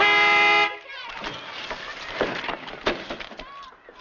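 Car horn sounding one loud, steady blast of just under a second, followed by scattered knocks and scuffling.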